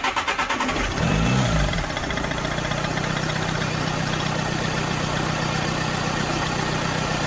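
A VW Crafter's 2.0 four-cylinder diesel engine is cranked on the starter, catches about a second in with a brief rise in revs, then settles to a steady tick-over.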